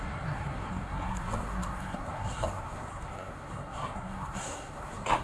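An old Labrador retriever gives a few faint short whines, then a louder, sharper whining yelp near the end, over a steady low rumble. It is her begging, 'shouting' call for treats.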